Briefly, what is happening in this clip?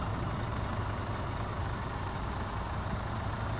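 Scania G450 tractor unit's 13-litre straight-six diesel idling steadily.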